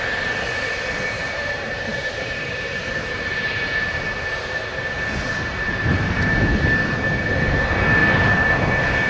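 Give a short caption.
F-4EJ Kai Phantom II fighters' twin J79 turbojets running at taxi power: a steady high-pitched whine over a low rumble.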